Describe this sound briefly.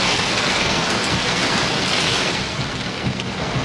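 Severe thunderstorm wind and rain: a steady low rumble of wind buffeting the microphone under the hiss of rain.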